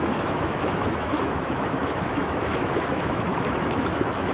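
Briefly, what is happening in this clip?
A fast river flowing: a steady, unbroken rush of water.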